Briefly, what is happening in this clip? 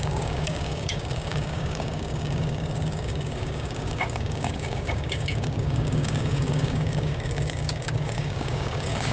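Small wood-burning camp stove burning under a pot of water.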